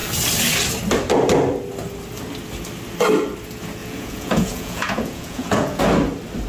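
A metal utensil knocking and scraping against a cooking pot of curry stew chicken: about seven clanks spread out, some with a short metallic ring.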